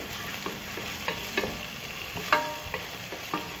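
Sliced onions sizzling in oil in a non-stick pan, stirred with a wooden spatula that scrapes and taps the pan about twice a second.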